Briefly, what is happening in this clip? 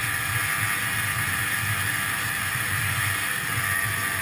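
Snowmobile engine running steadily while riding along a snow trail, heard from on board the sled.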